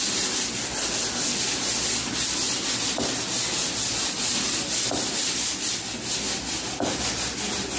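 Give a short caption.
Chef's knife cutting a carrot on a plastic cutting board: quick repeated strokes heard as a steady rasping scrape.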